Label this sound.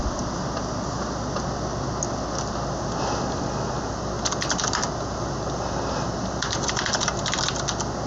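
keyboard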